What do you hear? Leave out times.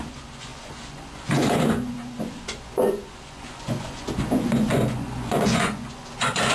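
Cabinet roller towel machine being opened and loaded with a cotton towel roll: irregular clicks, knocks and clunks from the cabinet and roller mechanism as it is handled, over a steady low hum.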